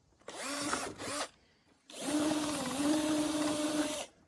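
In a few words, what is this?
cordless drill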